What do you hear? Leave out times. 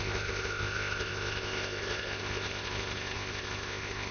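Freshly overhauled Volvo D7E six-cylinder turbo diesel in an L120F wheel loader idling steadily, heard close up from the open engine bay.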